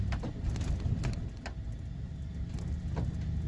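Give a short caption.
Car engine and tyre noise heard from inside the cabin while driving on wet streets, with scattered small ticks.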